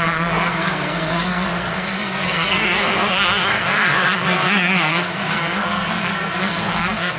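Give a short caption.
Motocross dirt bike engines at a race, revving up and down in a high buzz that keeps rising and falling in pitch.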